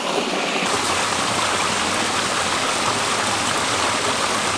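Creek water running steadily as a small waterfall spills over a ledge into a pool, an even rushing sound.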